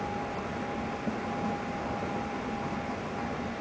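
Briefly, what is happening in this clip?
Keikyu 600 series electric train running at speed, heard from inside the car: a steady rumble of wheels on rail with a steady whine from the running gear.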